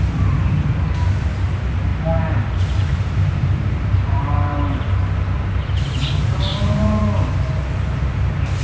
Huldange, Luxemburg - Huldange, evening atmosphere with bells
Abendstimmung im Ort. Der Klang eines Flugzeuges das am Himmel lang zieht, Kühe und Schafe muhen und mähen, Kinderstimmen, Vögel und die Glocken der Kirche.
An evening atmosphere of ther town, A plane passing by in the sky, cows and sheeps, childrens voices, birds and the bell of the church.